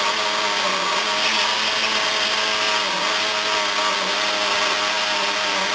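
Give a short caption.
Air compressor's electric motor running with a steady hum.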